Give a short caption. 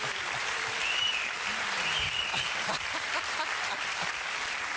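Studio audience applauding steadily.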